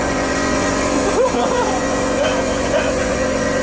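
Electric air compressor running with a steady hum, with a few short voice sounds over it about a second in and again near three seconds.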